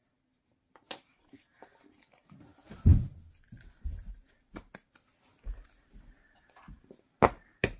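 A plastic tub of play dough and its lid being handled on a table: a heavy knock about two and a half seconds in, scattered taps, then a quick run of sharp plastic clicks near the end.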